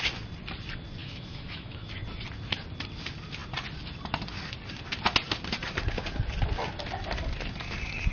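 Light, irregular taps and knocks of a small plastic ball being kicked and rolling along a rough concrete path, with a toddler's plastic sandals scuffing, over a steady outdoor hiss.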